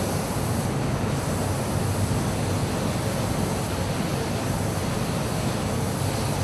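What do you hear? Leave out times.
Spray painting: the hiss of an automated spray gun coating motorcycle fairing panels, over the steady rush of the paint booth's air.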